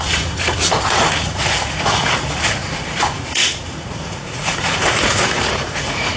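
Paper napkin and card being handled: irregular soft rustling and crinkling as the thin printed napkin is lifted and unfolded, with one sharp click about three and a half seconds in.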